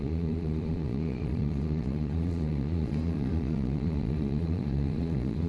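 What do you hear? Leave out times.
Steady cabin noise inside an Airbus A320 on approach to land: a low, even roar of the jet engines and airflow, with a steady mid-pitched hum running through it.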